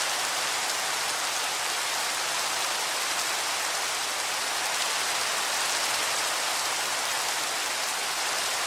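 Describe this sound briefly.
Steady rain falling, an even hiss without a break.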